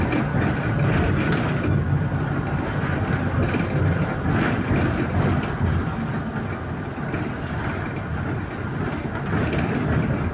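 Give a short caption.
Inside a moving bus: the diesel engine running steadily under road noise, with frequent short rattles and knocks from the bodywork.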